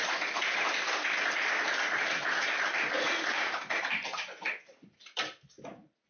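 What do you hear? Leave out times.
Audience applauding.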